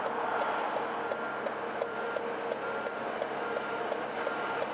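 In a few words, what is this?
road sweeper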